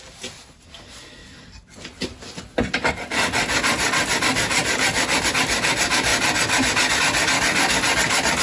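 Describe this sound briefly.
Steel card scraper, held edge-down in a wooden block, rubbed rapidly back and forth on a diamond sharpening stone to flatten its edge and quickly remove metal: a steady, fast scraping rasp.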